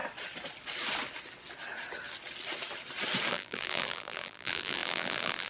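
A shopping bag rustling and crinkling as items are rummaged out of it, in irregular bursts with a few light knocks.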